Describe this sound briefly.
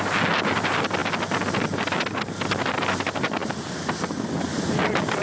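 Strong wind buffeting the microphone over the rush and slap of choppy water as the boat carrying the camera moves at speed, with a steady low hum underneath.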